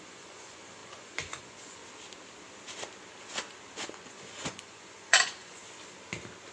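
Light clicks and clinks of a spoon and utensils against a metal cooking pot, about ten irregular taps, the sharpest about five and a half seconds in.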